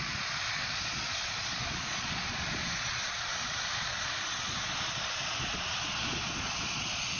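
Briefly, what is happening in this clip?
Steam locomotive venting steam: a loud, steady hiss that carries on unbroken.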